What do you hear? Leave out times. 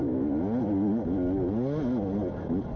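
Dirt bike engine running close up, under load on a rough hill climb, its revs rising and falling continually.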